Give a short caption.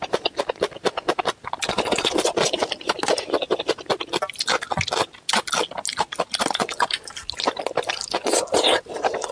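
A person chewing a mouthful of rice and chicken skin curry close to the microphone, with many quick mouth clicks and some crunchy bites.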